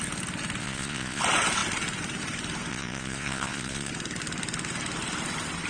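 A small engine running steadily, with a short splash of water about a second in.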